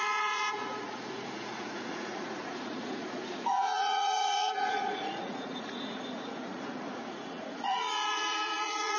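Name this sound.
train horn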